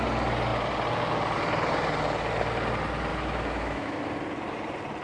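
Iveco diesel garbage truck driving past and pulling away, its engine running steadily at first, then fading over the last couple of seconds as it moves off.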